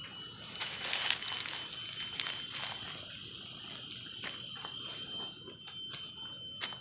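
Forest insects calling in a steady high-pitched whine that swells to its loudest midway, with a second lower tone beneath it. Over it come rustling and short clicks of hands rummaging in a backpack.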